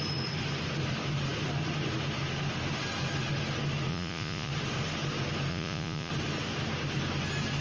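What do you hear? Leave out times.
Steady drone of running machinery: a constant low hum with a hiss above it.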